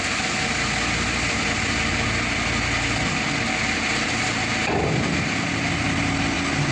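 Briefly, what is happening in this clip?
Dump truck's diesel engine running as the raised tipper body lowers.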